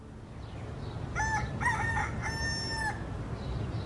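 Rooster crowing once: a cock-a-doodle-doo of a few short notes ending in a long held note, over a low steady rumble.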